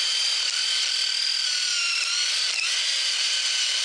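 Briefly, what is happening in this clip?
Power drill spinning an auger-style ground anchor into the ground through a socket on its head, running at a steady whine under load.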